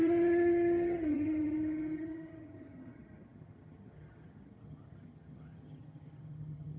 bob smith spring cup ... classic superbikes qualifying ... luhd pm-01 mics to zoom h5 ...
Scarborough, UK, 22 May 2021